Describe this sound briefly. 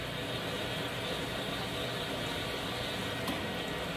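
Rod honing machine running steadily, its stone mandrel spinning inside the big-end bore of an H-beam connecting rod as the bore is honed to size for bearing clearance.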